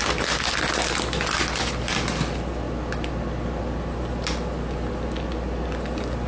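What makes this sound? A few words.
plastic bag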